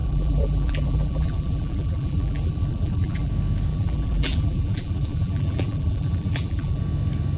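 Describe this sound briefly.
Close-miked chewing and biting of fried chicken and rice eaten by hand, with scattered small mouth clicks and smacks. A steady low hum runs underneath.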